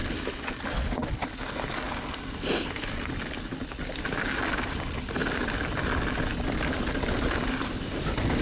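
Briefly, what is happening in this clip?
Hardtail mountain bike riding a dirt singletrack: steady wind rush on the microphone and tyre roll on dirt, with frequent rattles and knocks from the bike over rollers and bumps.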